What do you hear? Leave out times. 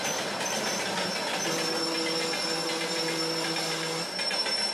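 A long freight train of loaded dump cars rolling past, its wheels rumbling and clattering steadily on the rails.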